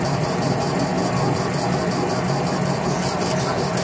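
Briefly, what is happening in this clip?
Laser engraver running: a steady whir of its fans and motors that holds unchanged throughout.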